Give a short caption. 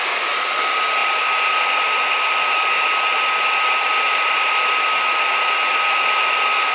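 Laptop CPU cooling fan of a Clevo P170EM running at full speed, about 4,000 RPM, under a full CPU stress load.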